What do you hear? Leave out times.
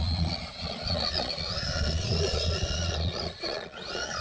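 Electric motors of a Traxxas E-Maxx RC monster truck whining, the pitch rising and falling with the throttle as it drives over sand and up a slope, over a low rumble.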